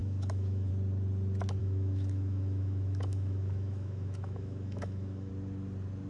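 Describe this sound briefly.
Steady low mechanical hum made of several held tones, from a motor or engine running close by. Scattered sharp clicks and taps sound over it.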